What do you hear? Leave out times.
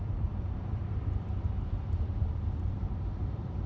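Car driving at highway speed: a steady low rumble of tyres and engine.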